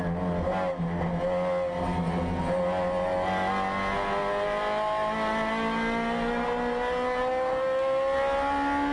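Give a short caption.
In-car sound of a 2008 Honda Civic Si race car's 2.0-litre four-cylinder engine at full throttle.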